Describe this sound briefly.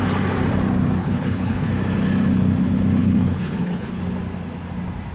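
Passenger train passing beneath a footbridge. A steady low drone that builds as it approaches.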